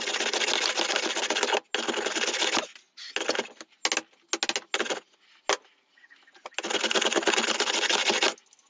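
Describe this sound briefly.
Short stretches of rubbing and scraping on wood, broken by abrupt cuts.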